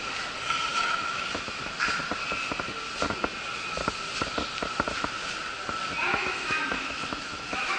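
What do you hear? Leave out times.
Indistinct voices echoing through a train station corridor, over a steady high hum.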